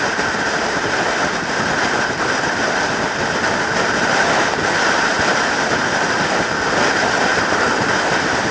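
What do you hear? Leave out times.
Steady wind rush and road noise of a 2003 Yamaha YZF600R Thundercat sport bike cruising at motorway speed.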